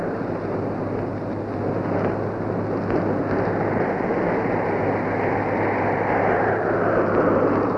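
Blizzard wind blowing, a steady rushing noise that swells and eases in slow gusts.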